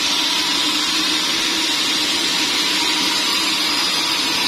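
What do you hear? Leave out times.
Band sawmill blade sawing lengthwise through a large pine log: a loud, steady, unbroken sawing hiss with a faint constant whine from the running machine.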